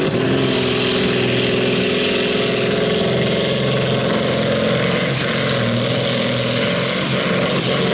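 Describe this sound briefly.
Ford tractor's diesel engine at full load, pulling a weight-transfer sled, running steady and hard at high revs.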